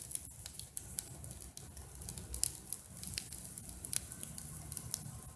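Wood campfire crackling: irregular sharp pops and snaps from burning sticks over a steady hiss, a few pops standing out louder.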